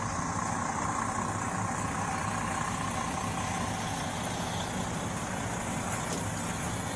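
Fire truck engine idling steadily, with outdoor background noise, picked up by a police body camera's microphone.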